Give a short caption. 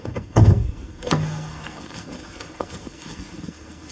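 Volvo C30 door and bonnet being worked by hand: a series of separate clunks and knocks.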